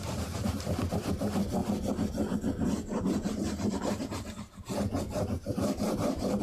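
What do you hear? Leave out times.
Pigment being scrubbed with a brush over an inked, carved woodblock, swelling louder before it stops; after a quieter pause with a few light clicks as paper is laid on the block, a baren is rubbed hard and fast back and forth across the back of the paper, taking the impression from the key block.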